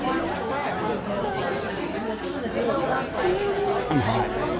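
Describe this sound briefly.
Indistinct chatter of many people talking at once, with overlapping voices and no single clear speaker.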